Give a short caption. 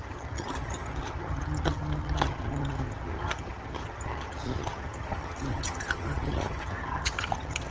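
Close-miked eating of a bowl of Thai boat noodle soup: noodles slurped and chewed, with chopsticks and a spoon clicking against the plate.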